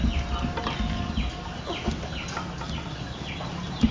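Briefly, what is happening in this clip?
Chickens clucking in the background over a steady high trill, with scattered short knocks as duck eggs are set one by one into an aluminium pot of water.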